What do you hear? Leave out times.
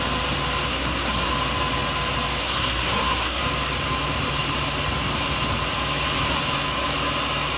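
Sawmill machinery running steadily.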